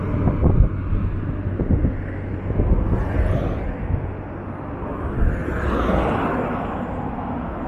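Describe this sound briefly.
Road traffic passing on a multi-lane bridge.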